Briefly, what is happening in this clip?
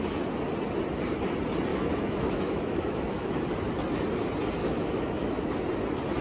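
New York City subway train running through the station.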